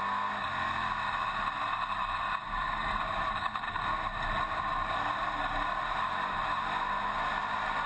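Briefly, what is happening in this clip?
Winged dirt-track modified race car's engine running hard at racing speed, heard from a camera mounted in the cockpit. Its pitch rises and falls a little with the throttle.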